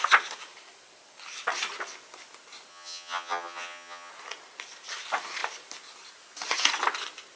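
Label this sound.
book pages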